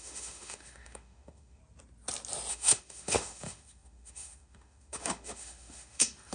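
Cardboard shipping box being opened by hand: packing tape and cardboard flaps tearing and rustling, in two spells of ripping and handling, about two and a half seconds in and again near the end.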